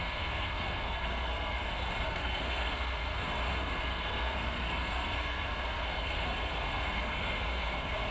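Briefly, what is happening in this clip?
Motorcycle on the move: a steady, loud low rumble of engine and riding noise.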